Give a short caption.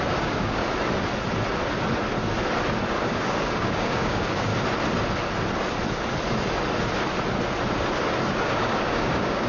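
Heavy rain from a severe thunderstorm pelting a moving vehicle, with tyres hissing on the flooded road.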